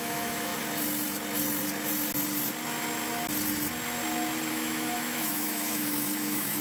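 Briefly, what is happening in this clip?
Work Sharp Knife and Tool Sharpener running, a steady motor hum with the abrasive belt grinding along the steel edge of a bayonet as the blade is drawn through the guide in repeated passes, sharpening a dull edge.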